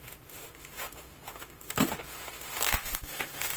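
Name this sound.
bubble wrap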